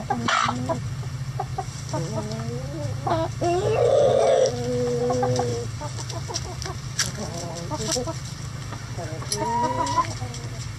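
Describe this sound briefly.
Chickens clucking and calling.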